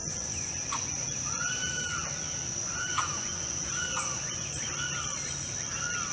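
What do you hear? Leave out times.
Limpkin calling.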